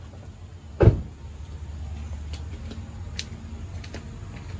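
Silverado 1500 engine idling through a DynoMax mini bullet muffler, a low steady exhaust rumble. A single loud thump about a second in dies away quickly.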